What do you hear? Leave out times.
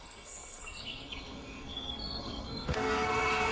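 Birds chirping over a low outdoor rumble.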